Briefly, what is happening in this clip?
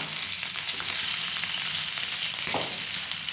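Mutton pieces and garlic cloves sizzling steadily in hot butter in a frying pan.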